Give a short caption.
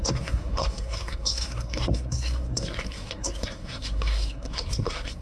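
Hand squeezing and mixing minced wolf-herring fish paste with ice water in a stainless steel bowl: irregular wet squishes and small clicks as the paste is worked.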